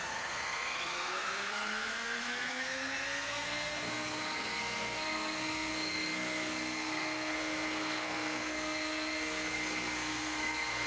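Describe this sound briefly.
Radio-controlled model helicopter spooling up after a repair.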